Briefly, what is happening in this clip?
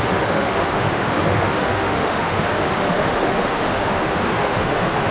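Waterfall pouring steadily into a pool.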